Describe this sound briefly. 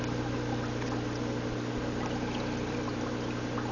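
Aquarium filter running steadily: an even electrical hum with water trickling and pouring. Faint small clicks now and then.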